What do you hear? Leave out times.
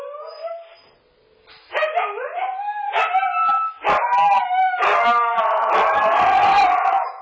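Two Siberian huskies howling together, picked up by a home security camera's microphone.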